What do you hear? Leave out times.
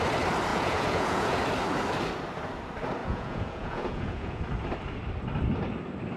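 Kintetsu limited express trains passing through a station at speed, their wheels clattering rhythmically over the rail joints.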